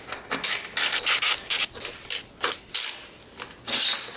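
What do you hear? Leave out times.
A Radium fuel filter and its mount scrape and rub against the car's underbody as they are handled and fitted. Later comes a hand ratchet clicking in quick, repeated strokes as the mount's bolt is run in.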